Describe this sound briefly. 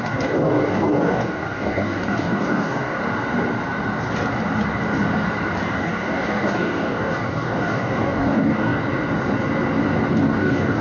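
Running noise inside a 285-series sleeper train car in motion: a steady rumble of the wheels on the rails with a faint steady whine above it. A few louder knocks stand out.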